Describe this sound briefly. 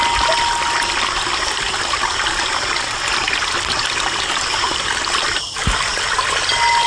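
Water pouring steadily from a bamboo spout and splashing onto wet rocks, a continuous trickling splash.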